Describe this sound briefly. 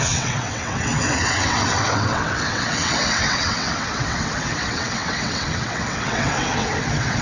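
Street traffic on a wet road: cars passing with tyre hiss, one after another.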